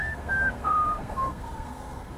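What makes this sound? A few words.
whistling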